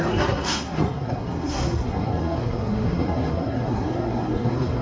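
Meitetsu electric train standing at a station, heard from inside: a steady hum and hiss of its onboard equipment, with short air hisses and a single thump about a second in.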